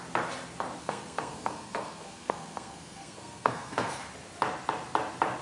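Chef's knife chopping rapidly on a plastic cutting board, dicing food finely: quick, regular knocks about three a second, with a short pause about two and a half seconds in.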